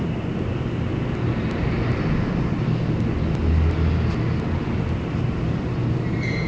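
Steady low rumble of distant city traffic and wind on the nest-cam microphone, with one short high call near the end.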